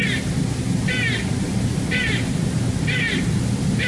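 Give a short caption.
Eastern gray squirrel barking.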